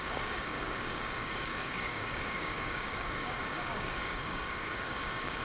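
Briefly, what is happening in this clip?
Steady high-pitched hum and hiss throughout.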